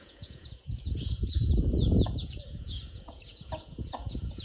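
Young chicks peeping, many short high falling peeps in quick succession, over a low rumbling noise that is heaviest in the first half.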